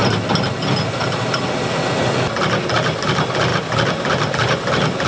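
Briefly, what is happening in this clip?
Harrison L6 metal lathe running while a high-speed steel tool takes a heavily interrupted cut on an uneven plasma-cut part, making a rapid, continuous knocking as the tool keeps striking and leaving the rough surface.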